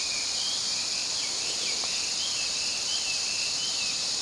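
A steady, high-pitched chorus of insects, with a faint call wavering up and down in pitch running through it.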